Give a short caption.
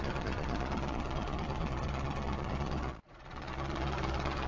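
Tractor engine running steadily.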